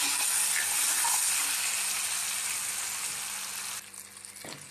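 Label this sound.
frying food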